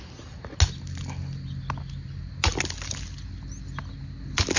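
Sharp knocks of a metal tool striking a lightweight black, charcoal-like chunk resting on a mossy stone, which the finder takes for petrified or burnt wood. Two single strikes about two seconds apart, then a quick double strike near the end.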